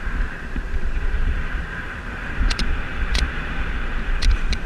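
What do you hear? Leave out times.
Mountain bike ridden fast on a dirt forest trail: wind rumble on the bike-mounted camera's microphone, a steady buzzing whir from the moving bike, and sharp clicks and knocks as it goes over bumps.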